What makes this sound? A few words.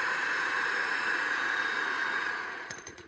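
jackhammer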